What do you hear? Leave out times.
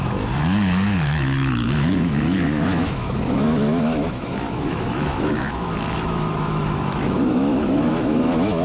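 Motorcycle engine running under way, its pitch rising and falling again and again as it revs up and eases off.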